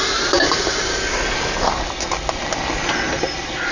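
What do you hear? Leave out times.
Metal lid of a domed gas barbecue set back down with a short cluster of clanks, the frying beneath it now a faint sizzle. A few light clicks and taps follow.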